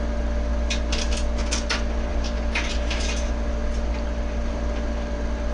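Steady low electrical hum in the recording, with a few faint short clicks about one second and two and a half seconds in.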